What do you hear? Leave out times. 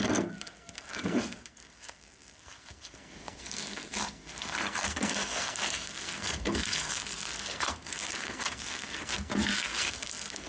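Glossy slime mixed with foam beads, glitter and crunchy pieces being kneaded and stretched by hand: irregular squishing and crackling with small pops.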